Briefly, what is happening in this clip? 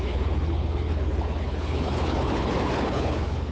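Small waves washing up on a sandy shore.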